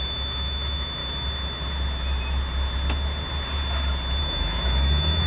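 Semi truck's diesel engine running, heard from inside the cab, its note rising near the end as the truck pulls away.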